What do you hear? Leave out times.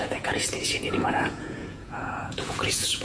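A man whispering quietly, with short pauses between phrases.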